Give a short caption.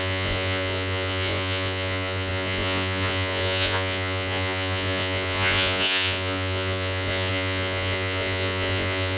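Steady low room hum, broken by a few short handling sounds from coloring markers and paper.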